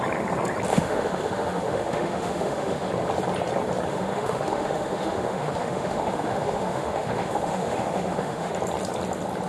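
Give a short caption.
A pot of sambar boiling on the stove, a steady bubbling.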